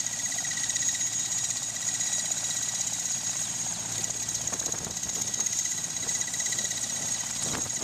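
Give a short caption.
Mil Mi-8 helicopter running on the ground with its main rotor turning. Its twin turboshaft engines give a steady high whine over the low beat of the rotor.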